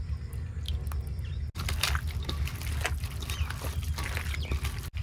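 Raw chicken cubes being mixed with a yogurt and spice marinade: soft, irregular wet sounds over a low steady hum, broken by two abrupt cuts.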